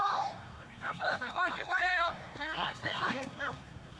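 Several people shouting across a soccer field, the calls too distant to make out as words, in short bursts with brief gaps.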